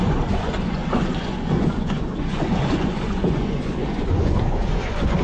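Steady wind buffeting the microphone, with waves and sea noise around a fishing boat offshore.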